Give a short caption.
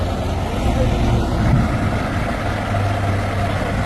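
Truck crane's diesel engine idling steadily.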